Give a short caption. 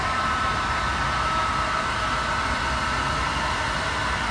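Steady hotel-suite room tone: an even hiss with a faint high whine and a low rumble beneath.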